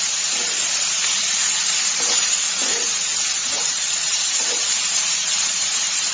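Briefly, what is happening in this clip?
Onion-tomato masala sizzling steadily in a pan while the tomatoes soften with the salt, with a spoon stirring through it and clicking lightly against the pan now and then.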